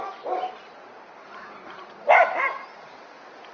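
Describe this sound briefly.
A dog barking at irregular intervals, about eight short barks.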